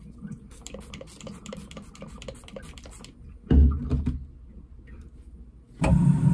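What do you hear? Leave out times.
Hands working a large pork cutlet through flour, egg and breadcrumbs: scattered soft rustling and squishing.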